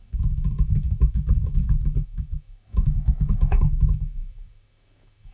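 Typing on a computer keyboard: two quick runs of keystrokes, each a couple of seconds long with a short pause between, stopping about a second and a half before the end.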